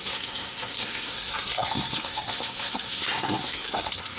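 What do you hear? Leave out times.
A litter of four-week-old Gordon setter puppies lapping and smacking at their food together, a dense, continuous wet crackle.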